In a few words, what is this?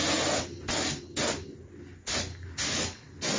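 spray gun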